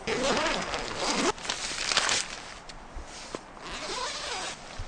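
Zipper of a Snugpak Ionosphere tent's door being pulled open, with the nylon fly rustling as gloved hands handle it. It comes in a few rasping spells.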